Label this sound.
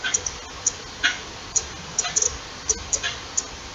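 crochet hook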